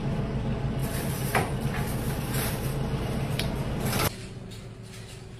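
Steady low mechanical hum of kitchen machinery, with a few short scrapes of a knife on a plastic cutting board while mackerel is filleted. The hum cuts off suddenly about three and a half seconds in.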